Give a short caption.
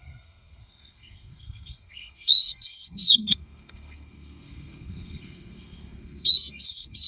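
Male oriental magpie-robin singing.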